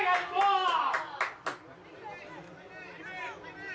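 Spectators clapping in a quick, steady rhythm while shouting a cheer for the players. The clapping and shouting stop about halfway through, leaving quieter crowd chatter.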